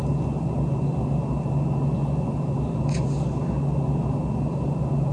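Steady low hum of room tone, with a faint tick just after the start and another about three seconds in.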